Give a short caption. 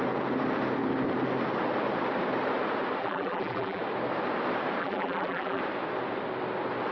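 Air rushing over the onboard camera's microphone on a Skua FPV flying wing in flight, with the steady hum of its pusher propeller underneath.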